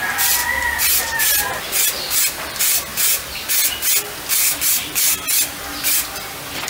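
Aerosol spray-paint can hissing in short, quick bursts, about two a second, faint.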